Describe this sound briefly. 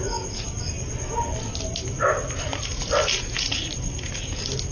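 Steady high-pitched trill of night insects such as crickets, with softer repeating chirps above it. A few short, faint dog barks and light clicks come in between.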